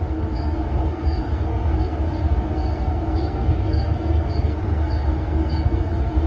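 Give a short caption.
Diesel railcar of a special express train idling while it stands at the station, a steady low hum.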